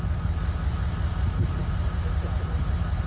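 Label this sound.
vehicle engine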